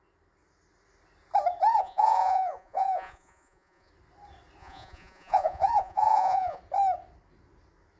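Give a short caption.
Spotted dove cooing.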